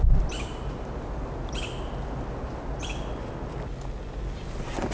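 A small bird gives three short, high calls about a second and a half apart over quiet forest background. A couple of low thumps come at the very start, and faint clicks near the end.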